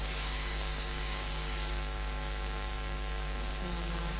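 Steady electrical hum with a constant hiss, the background noise of the recording setup, with no other distinct sound.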